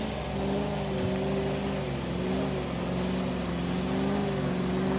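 Land Rover Discovery's engine running under load in mud, its revs rising and falling over and over as the throttle is worked.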